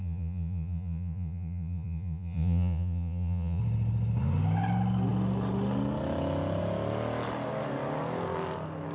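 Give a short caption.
Drag race car engine being revved up and down in repeated blips. After a short break it runs at a steady, lumpy pulsing idle.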